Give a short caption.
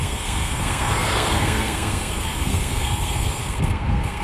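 Elite ENT 50mm disc wheel's rear freehub buzzing steadily while the road bike coasts downhill at about 40 km/h, under heavy wind rush and tyre noise.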